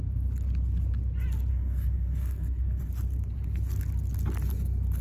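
Cat crunching dry kibble from a plastic tub: quick irregular clicks of chewing, over a steady low background rumble. A short meow comes about one and a half seconds in.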